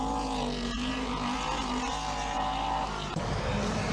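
Audi 80 Quattro rally car's engine running hard at steady high revs through a gravel corner, its note wavering slightly. A little over three seconds in, the steady note breaks off and a rougher engine sound follows.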